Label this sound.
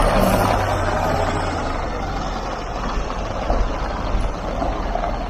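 bus engine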